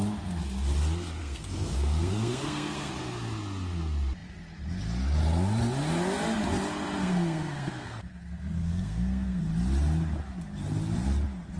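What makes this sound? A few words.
car engine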